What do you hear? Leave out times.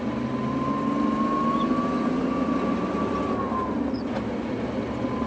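Truck engine heard from inside the cab, pulling under way.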